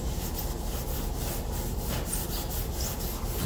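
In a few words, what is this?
scrubbing pad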